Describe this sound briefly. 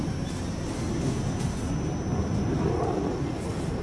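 Jet noise from a JF-17 Thunder fighter's turbofan engine in flight: a continuous low rumble with slow wavering swells as the jet moves across the sky.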